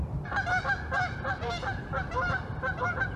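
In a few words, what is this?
geese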